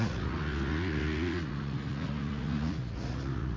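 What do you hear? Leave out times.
Yamaha YZ250F 250 cc four-stroke single-cylinder dirt bike engine running under hard riding, its revs rising and falling quickly as the throttle is worked.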